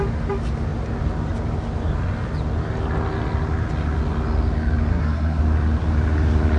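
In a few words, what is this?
airplane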